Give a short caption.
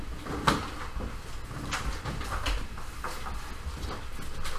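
Pages of a Bible being turned and handled: a few soft paper rustles and light taps over a low steady hum.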